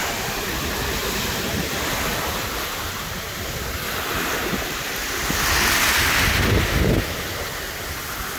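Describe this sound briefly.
Small waves breaking and washing up over a pebble beach, with wind buffeting the microphone.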